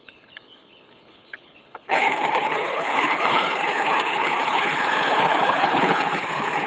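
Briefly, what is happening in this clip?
Homemade RC tracked vehicle with a Turnigy G32 brushless outrunner motor, running steadily with its motor and tracks driving through mud and water.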